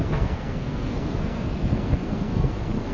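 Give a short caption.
Water gushing steadily from a water tank's spout into a steam locomotive's tender as the engine takes on water.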